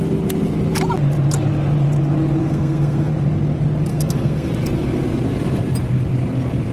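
An engine running steadily, its low hum stepping down slightly in pitch about a second in, with a few sharp metallic clicks from a box spanner and long bar being worked on a truck's wheel-hub nut.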